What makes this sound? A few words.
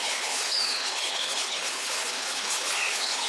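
birds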